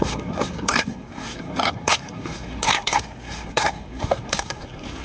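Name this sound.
spoon and bowl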